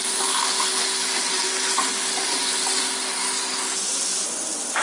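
Paneer cubes sizzling as they shallow-fry in a little oil in a nonstick frying pan, a steady hiss with a few light taps of a wooden spatula.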